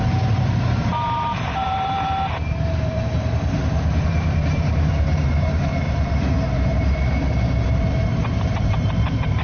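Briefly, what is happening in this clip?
BRC GP23ECO diesel locomotive running as it pulls a cut of freight cars slowly past, with a steady low engine hum.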